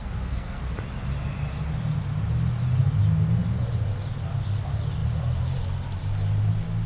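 Low, unsteady outdoor rumble that rises and falls, with little sound above it.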